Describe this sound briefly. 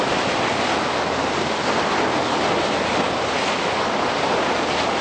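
Sea water rushing and splashing along the hull of a moving boat, with wind buffeting the microphone.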